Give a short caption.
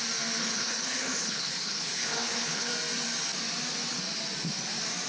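Asbww GPS quadcopter's propellers and motors whining as it takes off and hovers.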